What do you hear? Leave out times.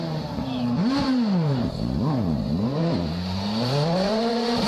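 Rally car engine revving hard, its pitch swinging up and down over and over as the car is driven off on gravel.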